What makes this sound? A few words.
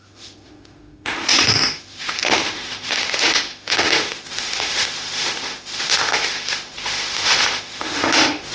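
plastic bag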